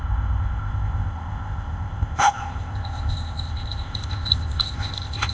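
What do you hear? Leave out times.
Two dogs at play.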